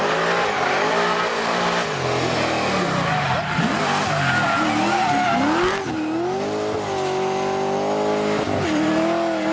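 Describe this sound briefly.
Hill-climb race car engines accelerating hard uphill, revs climbing and dropping back again and again through gear changes, with tyres squealing.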